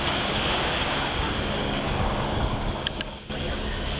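Wind buffeting the microphone over a steady low hum of motorboat and jet-ski engines on the water. The sound briefly drops out about three and a half seconds in, then returns.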